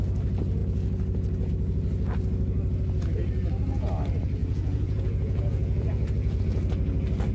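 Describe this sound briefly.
Ponies being led on a paved lane, their hooves clopping.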